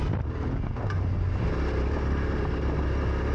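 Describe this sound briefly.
Yamaha Ténéré 700's parallel-twin engine running while riding off-road, its note stepping up and down several times with throttle and gear changes. It sits over a steady rush of wind and tyre noise.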